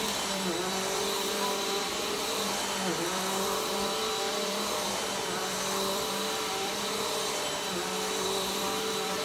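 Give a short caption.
Corded upright vacuum cleaner running steadily on carpet.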